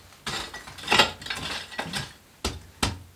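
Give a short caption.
A long-handled poker raking glowing embers inside a wood-fired masonry oven: a run of scrapes and knocks against the oven floor, ending in four sharp knocks in quick succession.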